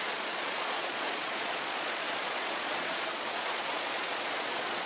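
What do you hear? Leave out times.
Waterfall pouring through a hole in the rock and splashing into a shallow plunge pool: a steady, even rush of falling water.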